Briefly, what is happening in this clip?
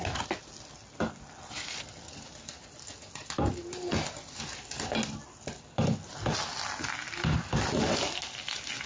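A spoon scraping and knocking in a stainless steel pot as cooked rice is stirred and scooped, with crinkling of aluminium foil.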